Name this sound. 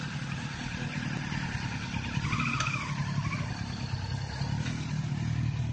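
motorcycle engine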